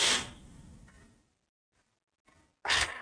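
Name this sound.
breath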